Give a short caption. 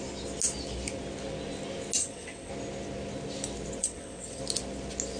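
Sharp metallic clicks and snaps of a Leatherman Charge multitool being handled, its tools and pliers jaws opened and closed: about nine separate clicks.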